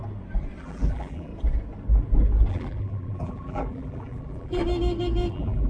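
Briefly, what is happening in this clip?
Inside a moving minibus taxi: the engine runs with a steady low hum and some low rumbling bumps.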